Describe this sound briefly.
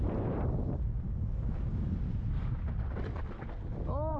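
Heavy wind buffeting a helmet-mounted camera's microphone as a mountain bike descends a gravel trail at speed.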